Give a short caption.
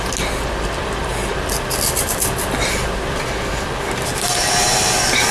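Foil sweet wrapper crinkling in the hand in scattered crackles.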